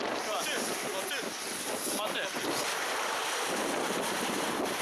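Gusty wind from a force-7 lodos (southwesterly) gale buffeting the microphone over choppy, wave-tossed harbour water.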